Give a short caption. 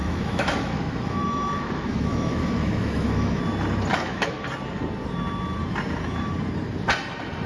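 JCB telehandler's diesel engine running steadily, with several sharp metal clanks from the fork carriage.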